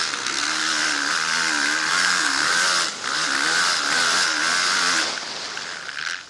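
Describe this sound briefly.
Motocross dirt bike engine revving hard, its pitch climbing and falling with the throttle, heard from the rider's helmet camera.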